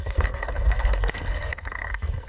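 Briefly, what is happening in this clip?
Water rushing and spraying along the hull of a Javelin skiff planing fast downwind under spinnaker, over a heavy rumble and scattered knocks on the boat-mounted camera.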